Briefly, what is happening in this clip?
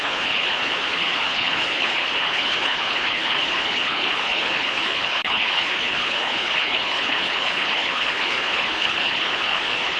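Steady rush of flowing river water, even throughout with no splashes or other sounds standing out.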